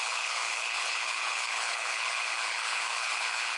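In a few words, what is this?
epilator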